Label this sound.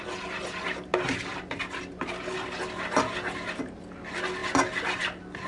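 spatula stirring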